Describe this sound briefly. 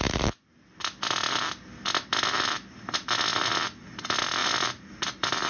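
Electric arc welding on steel.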